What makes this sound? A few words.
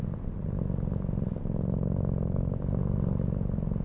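cat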